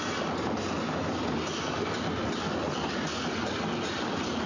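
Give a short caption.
Many Newar dhimay barrel drums beaten together by a marching group, a loud, dense and unbroken clatter of strikes.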